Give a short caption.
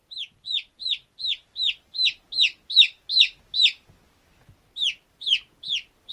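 Baby chicks peeping: a quick series of about a dozen high, downward-sliding peeps that grow louder.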